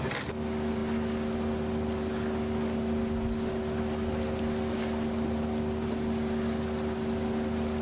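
Outboard motor running steadily, a constant hum that holds one pitch, over wind and water noise. The sound changes about half a second in, where the steady hum sets in.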